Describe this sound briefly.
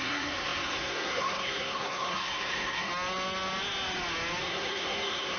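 Racing motorcycle engine picked up by an onboard camera, running loud at high revs, its pitch climbing and falling again and again as it accelerates out of corners and slows into them.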